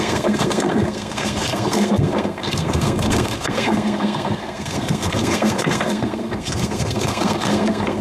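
Knives cutting fruit on wooden cutting boards: faint scattered taps of the blades against the wood, a few seconds apart, over a faint steady hum.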